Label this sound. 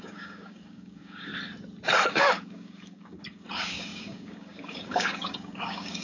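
cough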